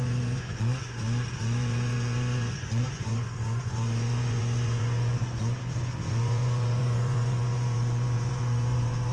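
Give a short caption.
Two-stroke snowmobile engine under way, its pitch rising and falling again and again as the throttle is opened and eased.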